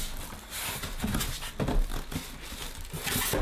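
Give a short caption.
Moulded polystyrene packing being lifted out of a cardboard box, squeaking and scraping against the cardboard, with plastic wrapping rustling.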